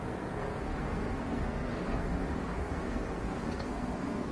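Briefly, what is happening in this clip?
Airbus A380 airliner on final approach, its four jet engines making a steady low rumble with a hum of held tones.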